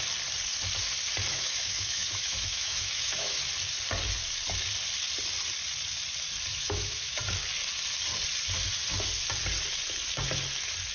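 Chicken pieces sizzling in a nonstick frying pan while a wooden spatula stirs them, with irregular knocks and scrapes of the spatula against the pan.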